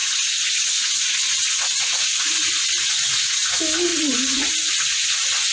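Food frying in hot oil in a pan, with a steady sizzle that has no pause.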